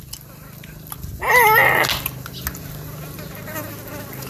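A fly buzzing steadily close by. About one and a half seconds in there is a short voice sound, and just after it a sharp click.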